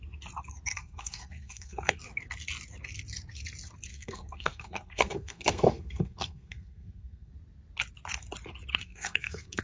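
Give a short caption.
Small dog chewing food, a quick run of many short, crisp crunches and bites.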